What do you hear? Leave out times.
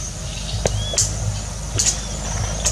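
Insects chirping in a steady high trill.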